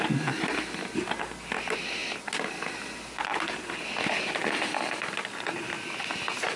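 A small blind-box package being handled and opened by hand: faint crinkling with scattered light clicks and ticks.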